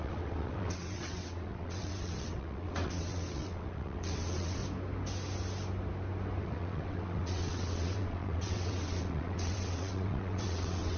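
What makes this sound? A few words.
spray gun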